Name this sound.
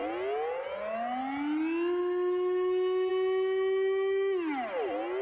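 siren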